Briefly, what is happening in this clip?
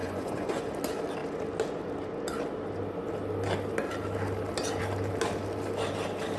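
Metal ladle stirring and scraping a wet, syrupy grated-radish halwa around an aluminium kadai. Irregular sharp clicks come where the ladle knocks against the pan.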